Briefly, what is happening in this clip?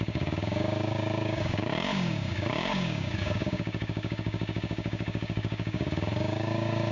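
Yamaha R3's 321 cc parallel-twin engine idling steadily through a freshly fitted Akrapovič slip-on exhaust.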